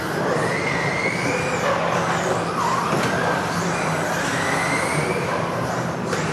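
Electric RC off-road buggies racing: several high motor whines rise and fall in pitch as the cars accelerate and slow around the track, over a steady noisy background.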